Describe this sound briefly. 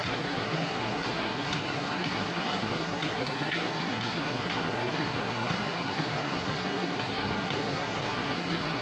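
SANY tracked excavator's diesel engine running steadily.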